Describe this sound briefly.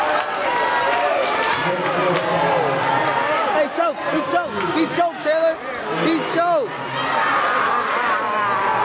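Live high school basketball game in a gym: a ball dribbling on the hardwood court, sneakers squeaking, and spectators talking and shouting, with the echo of a large hall.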